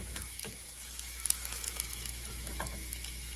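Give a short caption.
Small whole fish deep-frying in hot oil in an aluminium pan, the oil sizzling and crackling steadily, with a couple of knocks from a metal skimmer against the pan.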